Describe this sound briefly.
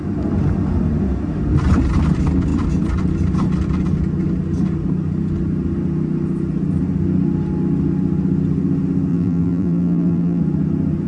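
Hyundai 330 hydraulic excavator's diesel engine running steadily under load through a dig-and-load cycle.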